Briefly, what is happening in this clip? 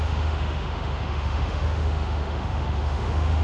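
Mercedes Actros 1845's V6 diesel engine idling with a steady low hum.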